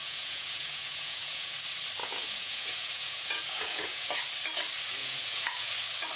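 Chopped onions, curry leaves and green chillies sizzling in hot oil in a metal pot as they are sautéed. A slotted spatula scrapes and stirs them in a run of short strokes from about two seconds in.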